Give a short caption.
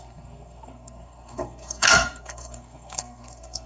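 A spoon clinking, knocking and scraping against a ceramic bowl and roasting pan as spiced melted butter is spooned over a raw turkey, with about six louder clinks among lighter ticks. A faint steady hum sits underneath.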